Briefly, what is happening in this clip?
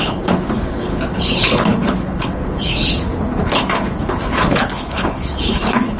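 Scattered clicks and knocks of a microwave's black plastic door-interlock switch bracket being handled and turned over by hand, wires still attached. A few short bird chirps are in the background.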